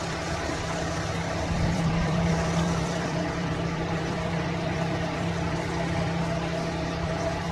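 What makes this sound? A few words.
machine hum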